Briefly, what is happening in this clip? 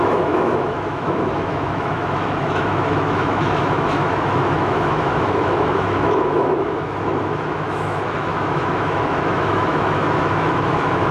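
Prague metro train running at speed, heard from inside the carriage: a loud, steady rumble of wheels and running gear on the rails.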